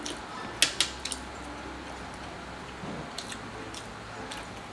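Metal spoons clinking and scraping against glass bowls of rice, with a sharp pair of clinks about a second in and a few lighter clicks later.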